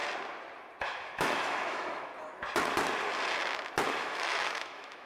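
Aerial fireworks shells bursting: five sharp bangs, some in quick pairs, each followed by a crackling hiss that fades over about a second as the stars burn out.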